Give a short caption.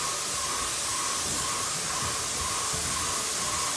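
Paint spray gun hissing steadily as it sprays paint onto a wooden wall, with a faint regular pulsing beneath the hiss.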